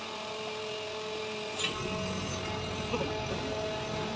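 Steady machinery hum with a couple of steady tones. There is one sharp click a little under two seconds in, and after it a low rumble comes in.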